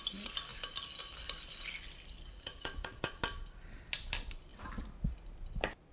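Metal spoon stirring vinegar into cold water in a glass measuring cup, scraping and lightly clinking against the glass. About two and a half seconds in it gives way to a run of sharp clicks and clinks of utensils against glass and the counter.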